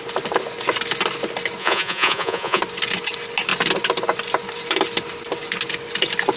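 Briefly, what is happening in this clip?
Irregular scraping, wiping and light tapping of hand grouting work on marble wall tile.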